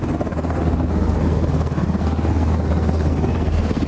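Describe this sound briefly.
VH-92A presidential helicopters running on the ground: a steady rotor and turbine noise.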